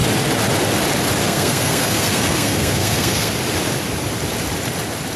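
Steady rush of water echoing in a rocky gorge, an even noise without distinct events, fading out slowly over the last few seconds.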